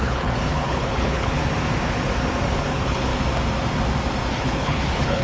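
Steady drone of industrial machinery running: a low hum under an even noise, with faint steady whining tones above it.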